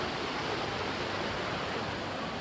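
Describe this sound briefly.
Waterfall rushing below.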